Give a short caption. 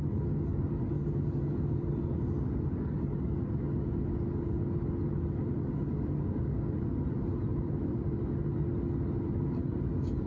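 Steady rumble of a Boeing 737 MAX's CFM LEAP-1B jet engines heard inside the cabin, with a few steady hums on top and no change in level.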